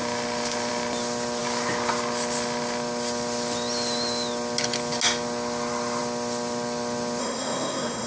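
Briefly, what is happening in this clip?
Steady electrical hum with a ladder of overtones, broken by scattered sharp clicks and taps of metal rifle parts and hand tools handled on a workbench as the action is fitted into a wooden stock.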